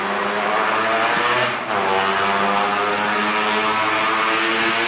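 An engine running steadily at a constant pitch, with a brief dip about two seconds in.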